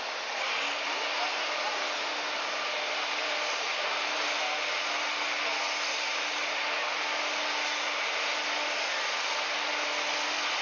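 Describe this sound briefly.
John Deere farm tractor's engine running steadily while hitched to a pulling sled.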